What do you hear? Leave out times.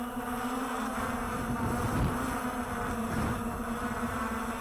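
Walkera Tali H500 hexacopter's six rotors humming at a steady pitch in flight, heard close up from the onboard camera.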